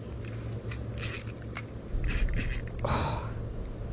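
Small budget spinning reel being wound, with clicking and scraping from the handle and rotor as the line is retrieved. About three seconds in, a short buzzing sound falls in pitch.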